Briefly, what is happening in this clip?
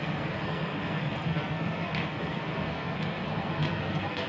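Steady low background hum with a rushing noise, like machinery running, with a few faint light clicks from hands working wires into breaker terminals.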